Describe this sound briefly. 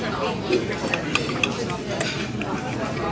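Knife and fork clinking and scraping on a ceramic plate as a pancake is cut, a few short clicks over the murmur of restaurant chatter.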